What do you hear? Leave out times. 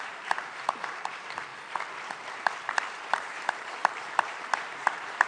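Audience applauding steadily.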